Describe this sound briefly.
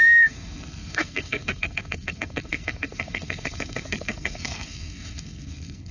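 Alexandrine parakeets calling.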